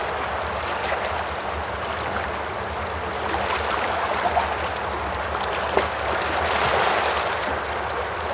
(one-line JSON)
{"title": "The Netherlands - Ketelmeer: melting ice", "date": "2013-01-27 14:40:00", "latitude": "52.62", "longitude": "5.65", "altitude": "2", "timezone": "Europe/Amsterdam"}